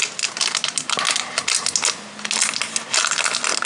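Clear plastic film around a deck of Pokémon cards crinkling as hands handle and peel it. The crackles come irregularly and grow thicker near the end.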